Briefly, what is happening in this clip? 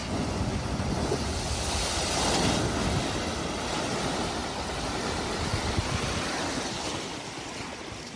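Rushing, splashing water around a vehicle wading through floodwater.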